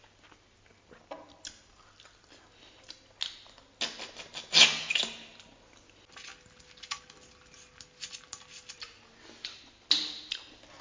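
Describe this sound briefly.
Close-up eating sounds of mutton curry and rice eaten by hand.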